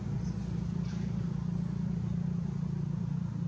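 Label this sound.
engine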